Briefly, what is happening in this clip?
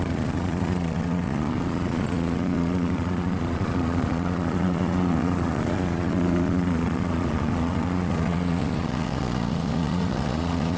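Murray Select riding mower's 17.5 hp engine running steadily while mowing, a constant even drone with no change in speed.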